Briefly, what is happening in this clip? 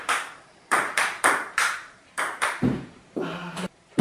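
Table tennis rally.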